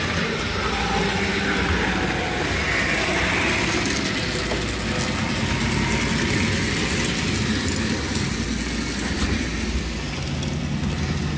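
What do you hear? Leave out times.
Model train running on the layout's track.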